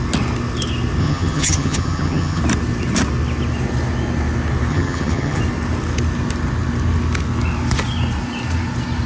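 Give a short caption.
Metal hand tools clicking and clinking as they are handled and put away in a soft tool bag, a few separate sharp clicks over a steady low hum.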